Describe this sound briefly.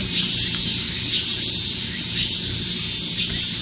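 Outdoor insect chorus.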